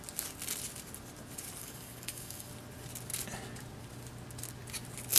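Plastic cling wrap crinkling and rustling as hands handle and adjust a small vise wrapped in it, with scattered light clicks and a louder crinkle near the end.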